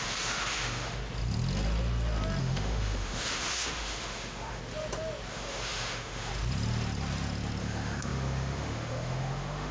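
Soft rustling and handling of clothes and bags during a rummage, with small knocks, over a low rumble that comes in twice and lasts a few seconds each time.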